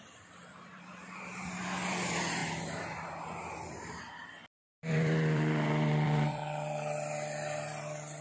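Motorway traffic: cars passing by, swelling and fading during the first half. After a sudden brief dropout, a loud steady pitched tone with many overtones comes in, loudest for about a second and then holding at a lower level.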